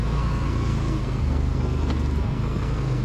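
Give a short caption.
ATV engine running under way on a trail ride, a steady low drone that shifts in pitch and load.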